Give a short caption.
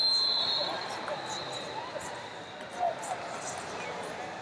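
Wrestling tournament hall ambience: distant voices and shouts in a large echoing hall.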